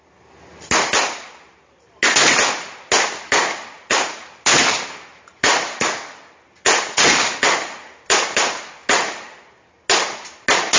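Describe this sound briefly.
Rapid semi-automatic gunfire from a shoulder-fired long gun.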